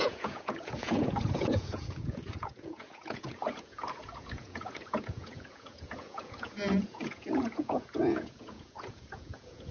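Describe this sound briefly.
Irregular knocks, clicks and rustling of fishing line and gear being handled against the boards of a wooden canoe.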